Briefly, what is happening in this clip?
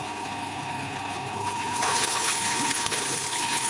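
Industrial twin-shaft shredder.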